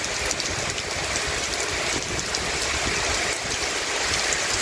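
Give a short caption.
Heavy rain pouring steadily onto a wet paved yard, a continuous hiss of falling and splashing water.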